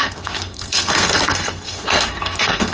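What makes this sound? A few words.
playing cards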